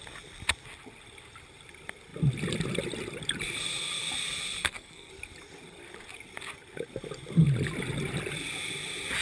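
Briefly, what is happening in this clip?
Scuba diver breathing through a regulator underwater.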